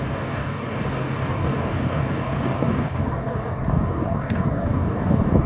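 A tugboat's diesel engine running steadily under way, a low drone.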